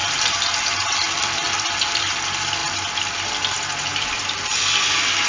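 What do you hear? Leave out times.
Marinated sea bass pieces sizzling in shallow oil on a flat iron tawa, a steady hiss.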